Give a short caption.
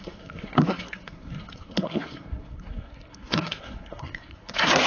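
Wind rumbling on the microphone aboard a fishing boat.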